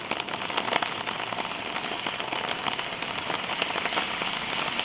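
Steady rain falling on hard ground, with many sharp ticks of drops landing close by.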